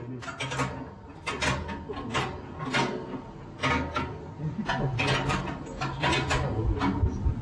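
Irregular metallic clicks and knocks as a heavy steel end plate is shifted and worked into place by hand on a forage harvester's rotor housing.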